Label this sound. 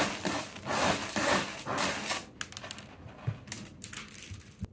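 scratching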